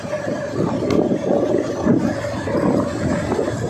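Motorcycle engine running at a steady pace along a dirt track, mixed with wind noise on the microphone. There is one short tick about a second in.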